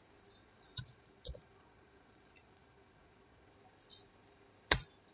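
Computer keyboard keys clicking a few at a time with pauses between, and one sharper, louder click a little after four and a half seconds in.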